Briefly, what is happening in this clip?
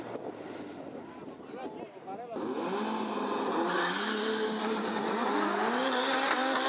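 Drag-racing cars at full throttle accelerating hard away down the strip, the engine pitch climbing and dropping back at each gear change.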